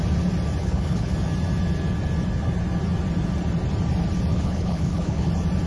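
Helicopter cabin noise: the engine and rotor running steadily in flight, a loud, even low rumble with a faint steady whine above it.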